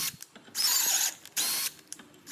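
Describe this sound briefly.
Cordless drill running a tap to cut threads into holes in a metal plate held in a bench vise.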